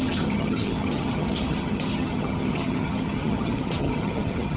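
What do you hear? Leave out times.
German shepherd lapping water from the bowl of a gravity-fed pet water dispenser.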